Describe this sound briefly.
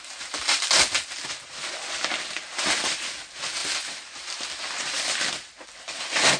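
Bubble wrap and plastic packaging film crinkling and rustling as it is pulled and unwound by hand, in uneven spells with a few sharper crackles.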